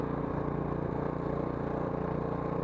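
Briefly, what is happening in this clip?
Daewoo DAST 7565 petrol snowblower's engine running steadily at working speed while clearing snow.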